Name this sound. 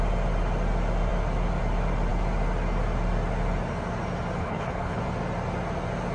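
crane engine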